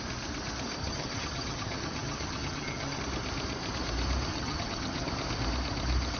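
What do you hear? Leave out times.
BMW GS motorcycle's boxer twin engine started.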